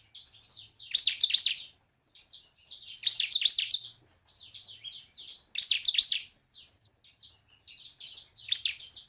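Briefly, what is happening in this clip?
Bar-winged prinia (ciblek) singing.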